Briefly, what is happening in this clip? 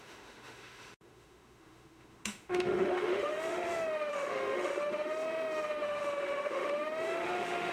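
Electric stand mixer beating butter and sugar. After a quieter stretch with a single knock.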